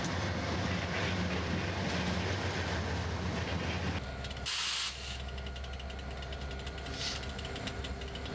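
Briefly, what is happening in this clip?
BNSF freight train passing: the diesel locomotives' engines running as they go by.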